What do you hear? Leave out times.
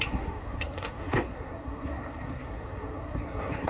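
Several sharp clicks and knocks of hands and parts being handled at the underside of a Fronius Galvo inverter.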